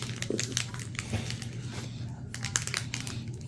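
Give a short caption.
Crinkling of a foil trading-card pack wrapper as it is handled and opened, with the cards inside being handled, in irregular short crackles.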